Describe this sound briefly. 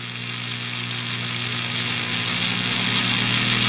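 A steady drone with an even hiss over it, fading in and growing louder throughout.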